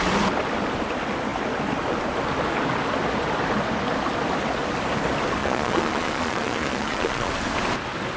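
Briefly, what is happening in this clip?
Water running and splashing over rocks in a small rocky stream, a steady rush.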